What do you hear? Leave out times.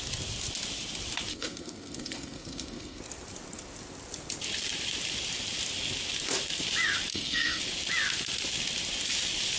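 Lamb pinwheel kebabs and vegetables sizzling on a grill grate over a crackling wood fire: a steady hiss with many sharp pops and snaps.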